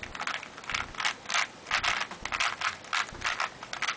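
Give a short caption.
A 3x3 Rubik's cube turned fast in a timed speedsolve.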